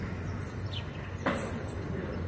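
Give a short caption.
Sparrows chirping in short, scattered chirps over a steady low background rumble.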